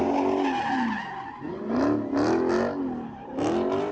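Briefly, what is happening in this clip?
Dodge Charger doing donuts.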